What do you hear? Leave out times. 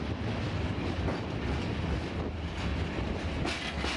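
Ballast wagons of a freight train rolling along the track, heard from on board: a steady rumble of steel wheels on the rails with repeated clicks as the wheels pass over rail joints.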